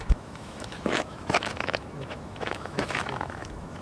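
Handling noise from a camera being set down: a sharp thump about a third of a second in, followed by scattered rustling, crackling and scraping as it is shifted into position.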